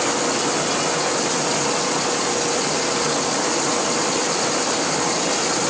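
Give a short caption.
Frick 00 circular sawmill running, heard from under the carriage next to its feed chain, with a steady mechanical clatter from the carriage drive.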